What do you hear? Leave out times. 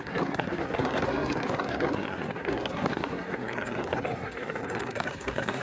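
Wind rushing over the camera microphone: a steady, even rush of noise with no distinct events.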